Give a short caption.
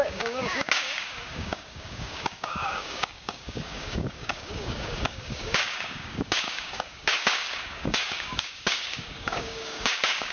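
Fireworks going off.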